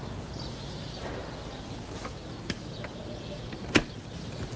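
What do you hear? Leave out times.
Steady background noise broken by a few sharp knocks or clicks.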